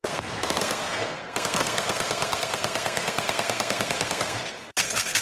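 Full-automatic gunfire from a firing line: rapid strings of shots in long bursts, overlapping into a continuous rattle. The sound drops out sharply twice, about a quarter second in and again near the end, where the recording is cut.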